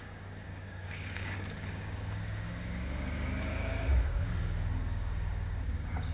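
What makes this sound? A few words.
vehicle engine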